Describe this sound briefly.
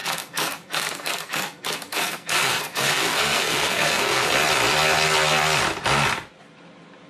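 Cordless electric ratchet driving a muffler mounting bolt.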